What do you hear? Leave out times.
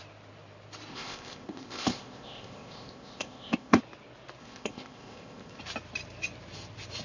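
Dry bamboo leaves and twigs rustling and crackling as someone moves and works inside a bamboo clump, with a few sharp snaps.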